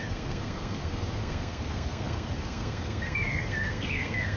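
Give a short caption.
Light, gentle rain falling steadily on trees.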